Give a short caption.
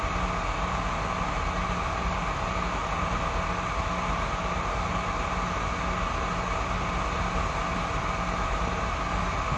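Steady background hum and hiss of a quiet room, with faint steady tones.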